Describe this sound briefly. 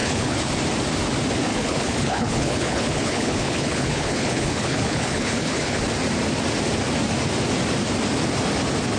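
Mountain river pouring over rock ledges in a small waterfall: a loud, steady rush of white water.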